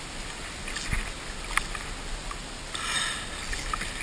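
Sea water sloshing and lapping against a plastic kayak's hull, with a low rumble, a few faint ticks and a brief louder rush of water about three seconds in.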